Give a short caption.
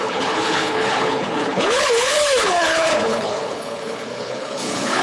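Formula One cars' 2.4-litre V8 engines in the pit lane.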